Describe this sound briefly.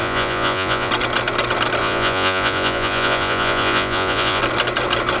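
Homemade three-phase induction motor with a coffee-can rotor spinning up after power-on: a rapid mechanical rattle and whir.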